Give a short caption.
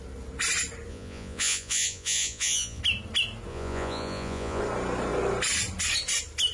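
Grey-cheeked bulbul (cucak jenggot) calling vigorously: runs of short, sharp, harsh notes in quick succession, some with a brief wavering whistle.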